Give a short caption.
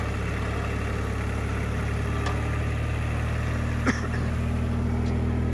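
An engine running steadily throughout.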